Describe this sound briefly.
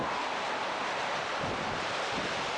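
Hurricane-force wind blowing hard through trees and buffeting the microphone in a loud, steady rush.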